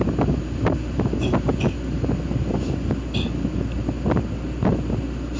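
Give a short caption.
Wind buffeting the microphone in uneven gusts, over a steady low rumble.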